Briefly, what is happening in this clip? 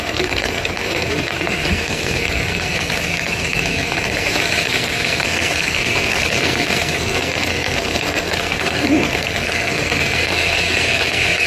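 Steady patter of light rain, an even crackling hiss with no break, over a faint low hum.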